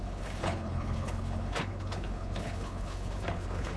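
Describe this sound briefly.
Caterpillar mini excavator's diesel engine running steadily under hydraulic load as the bucket digs at a palm tree's roots, with several sharp knocks from the bucket and arm.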